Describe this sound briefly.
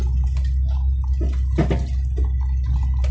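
Inside a vehicle driving on a rough dirt track: loud low engine and road rumble with knocks and rattles from the bumps.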